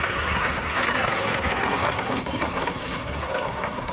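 A vehicle driving off along a dirt track: a low rumble with a rough crunching noise that eases slightly toward the end.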